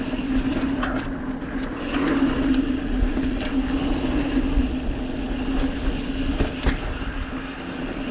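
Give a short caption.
Mountain bike rolling fast down a dirt singletrack: a steady hum from the wheels, with rattles over bumps and wind noise on the mic.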